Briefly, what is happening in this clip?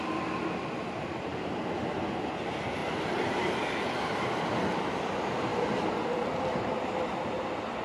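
Electric commuter train pulling out, its motor whine rising in pitch as it gains speed.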